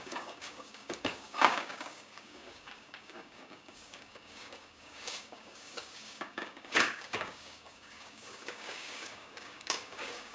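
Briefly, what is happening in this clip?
Cardboard packaging box of a metal detector being handled and opened on a wooden table: scattered rustles, scrapes and knocks of cardboard.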